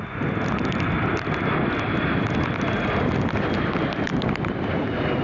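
Airbus A320 jet passing low overhead with its gear down: a steady loud jet-engine roar with a faint high whine over it. Gusty wind knocks on the microphone throughout.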